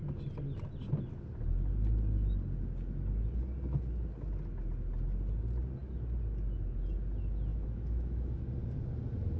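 Car driving, heard from inside the cabin: a steady low engine and road rumble that grows louder about one and a half seconds in, with scattered light clicks over it.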